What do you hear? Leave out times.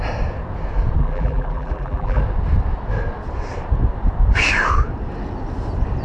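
Rock climbing picked up on a head-mounted camera microphone: an uneven rumble of wind and body movement.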